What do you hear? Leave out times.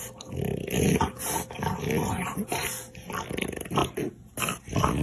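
French bulldog chewing a knotted rope toy with a tennis ball, growling in short, irregular bursts as it chews.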